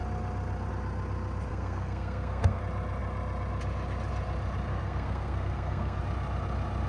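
An engine idling steadily, with one sharp thump about two seconds in, most likely the pickup's driver door shutting.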